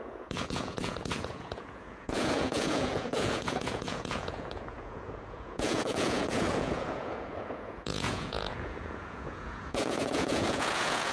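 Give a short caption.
Riakeo Colossus compound fireworks cake (25/30 mm calibre, 116 shots) firing shot after shot: a rapid run of launch thumps and aerial bursts.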